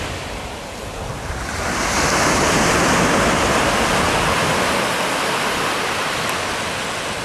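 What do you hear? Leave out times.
Surf breaking on a sandy beach: two long swells of wave hiss.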